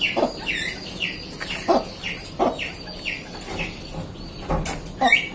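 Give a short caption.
Birds in an aviary calling busily.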